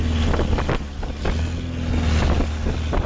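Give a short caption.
Longtail boat's engine running steadily under way, with frequent sharp slaps and splashes of water against the wooden hull.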